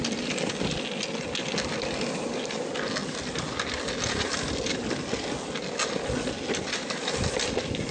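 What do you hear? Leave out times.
Longboard wheels rolling on rough, cracked asphalt: a continuous rumble with frequent small clicks, and wind on the microphone.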